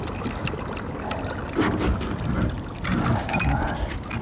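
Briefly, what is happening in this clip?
Water splashing and dripping as a sunken bicycle and its chain are hauled out of a lake on a magnet-fishing rope, with irregular knocks and clanks of wet metal and rope on the dock boards.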